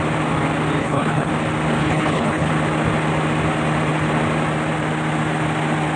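Electric radiator fan of a Suzuki Multicab running steadily, a constant motor hum under a rush of air, with the F6A engine idling at operating temperature. The fan has been switched on automatically by the thermo switch through the newly installed relay.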